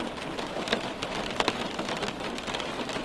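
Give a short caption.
Steady rain on window glass, heard from inside: an even hiss threaded with many small drop taps.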